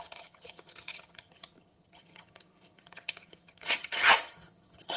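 A sealed foil ration bag being torn open by hand: crinkling foil throughout, with two louder rips, one about four seconds in and a shorter one near the end.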